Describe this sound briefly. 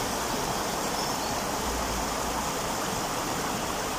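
River water rushing steadily, a continuous even wash.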